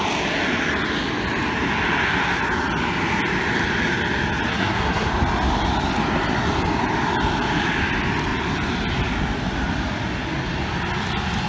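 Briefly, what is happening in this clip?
Harrier jump jet's Rolls-Royce Pegasus vectored-thrust turbofan running hard while the jet hovers with its nozzles pointed straight down. It is a loud, continuous jet roar and whine whose pitch shifts up and down now and then.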